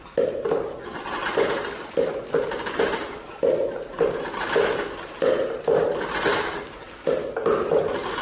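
Plastic spin mop being pumped: the handle is pushed down again and again, spinning the wringer basket with a clicking, rattling whir, about two strokes a second, starting just under half a second in. The mop head is being spun dry in the bucket's spinner.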